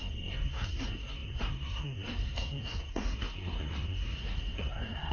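Chewing a fried bean-sprout spring roll (lumpiang toge): soft, repeated mouth clicks and crunches, over a steady high-pitched whine.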